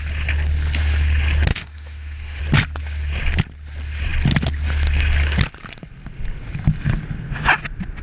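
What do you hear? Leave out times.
A small boat's hull slapping and splashing through choppy water at speed, with sharp splashes of spray along the side.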